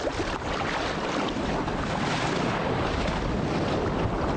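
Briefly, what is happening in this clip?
Sea water sloshing and splashing around a camera held at the surface in the shallow surf, with heavy wind buffeting on the microphone. A loud, steady rush with a deep rumble and no pauses.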